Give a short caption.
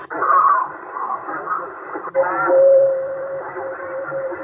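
Yaesu HF transceiver's speaker receiving the 27 MHz CB band during strong skip propagation: distant stations' voices garbled in static.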